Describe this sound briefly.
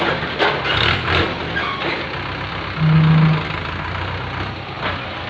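Tractor engine running steadily as its hydraulic crane grabber loads oil palm fruit bunches into a trailer, with repeated knocks and clatters of the bunches and the grab. A few short, louder hums break in.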